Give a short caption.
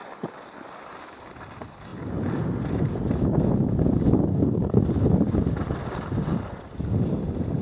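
Wind buffeting an action camera's microphone as a skier picks up speed downhill, mixed with the skis sliding over packed snow.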